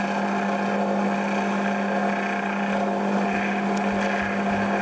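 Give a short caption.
Stadler Form Black Edition stand mixer running at a steady speed, its motor giving an even, constant-pitch hum as the flat beater mixes egg white into a kulich dough base in the steel bowl.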